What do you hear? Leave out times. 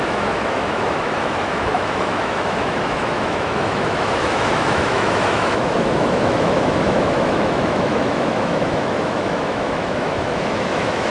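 Ocean surf breaking and washing in the shallows: a steady rush of water.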